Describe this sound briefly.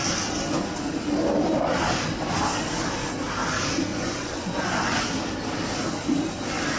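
Bagless cylinder vacuum cleaner switched on and running steadily, its high motor whine coming up just as it starts.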